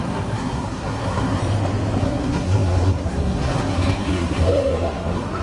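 Hakodate city tram running along street track, a steady low rumble of its wheels and motors on the rails.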